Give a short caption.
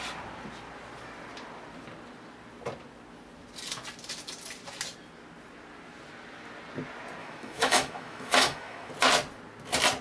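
Kitchen knife chopping ginger and carrots on a wooden cutting board.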